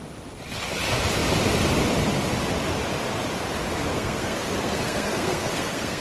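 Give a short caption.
Small ocean waves breaking and washing up a sandy shore, the wash swelling and ebbing with each wave, with some wind on the microphone.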